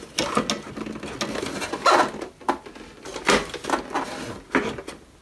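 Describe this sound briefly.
Hands handling the wiring and plug-in connectors on an open CRT monitor's circuit board as they are reconnected: scattered small clicks, taps and rustles.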